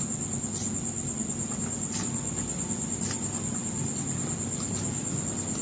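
Eating sounds from fried chicken lollipop being picked apart by hand and chewed, with a few sharp crisp clicks about a half, two and three seconds in. A steady high-pitched whine and a low hum run underneath.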